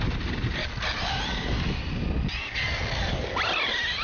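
Large radio-controlled car driving past on asphalt: its electric motor whines and rises sharply in pitch about three and a half seconds in as it accelerates, over a steady rumble of tyres and air close to the ground-level microphone.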